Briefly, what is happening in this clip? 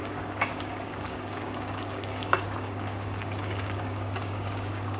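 Vegetable soup bubbling at a boil in a stainless steel pot: a steady simmering hiss over the electric cooktop's low hum.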